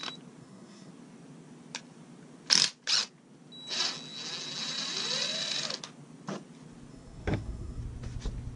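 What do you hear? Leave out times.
Cordless impact driver undoing the 19 mm bolt at the bottom of a motorcycle fork leg. Scattered clicks of tool handling come first.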